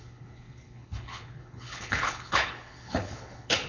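Several short clicks and light knocks, about five spread over a few seconds, the sharpest near the end, from hands handling an open laptop's plastic chassis and its battery.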